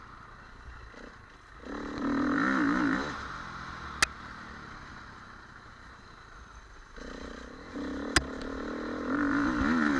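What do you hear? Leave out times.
KTM 350 EXC enduro motorcycle's single-cylinder four-stroke engine revving up in repeated bursts and dropping back between them, as the rider opens and closes the throttle on a rough trail. Several sharp knocks and clatters come from the bike over the bumps.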